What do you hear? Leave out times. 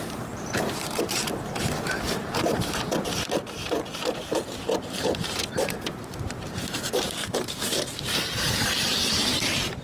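Scissors cutting a craft-paper template: a long run of sharp snips with paper rustling.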